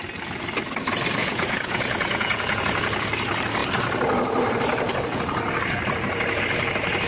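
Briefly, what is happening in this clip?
Farm tractor's diesel engine running steadily as the tractor drives across a field, towing a steel-frame harrow.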